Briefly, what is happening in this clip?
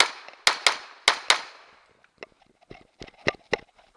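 Strings of .45 ACP pistol shots from a Glock 21, mostly fired in quick pairs with a few pauses between groups. After some shots a hit steel target rings with a short metallic tone.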